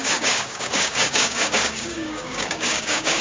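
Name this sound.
scrub brush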